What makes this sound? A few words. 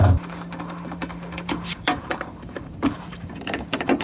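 screwdriver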